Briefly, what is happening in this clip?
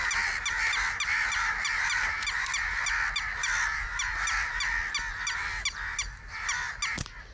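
A dense chorus of birds calling continuously.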